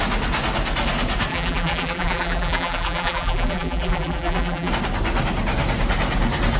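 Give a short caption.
Train running on rails.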